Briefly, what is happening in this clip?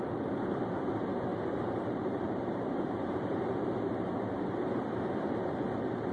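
Steady road noise inside a car cabin while driving on a highway: tyres on the pavement and engine hum, unchanging throughout.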